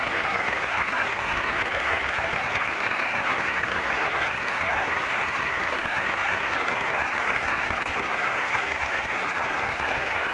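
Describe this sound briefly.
Large audience applauding steadily, a dense even clapping that carries on without a break.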